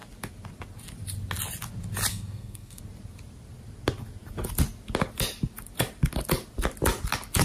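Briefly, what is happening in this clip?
Fingers prying soft clay out of the cups of a plastic palette tray.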